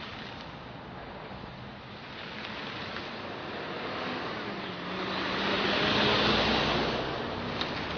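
A motor vehicle passing on the road, its tyre and engine noise swelling to a peak about three-quarters of the way through and then fading, with a low engine hum underneath.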